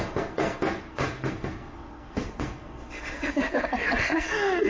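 An egg being tapped on the rim of a small ceramic bowl to crack it: about eight quick, sharp taps over the first two and a half seconds. Then laughter and a little voice to the end.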